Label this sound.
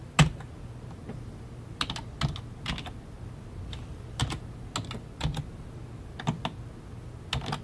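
computer keyboard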